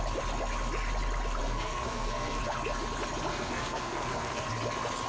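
Aquarium filter returning water into a goldfish tub: a steady trickling and splashing with a low hum. A thin steady whine sits underneath throughout.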